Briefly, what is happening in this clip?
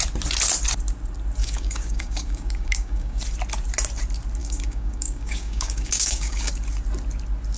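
Clear green slime squeezed and kneaded by hand, crackling and popping in irregular bursts.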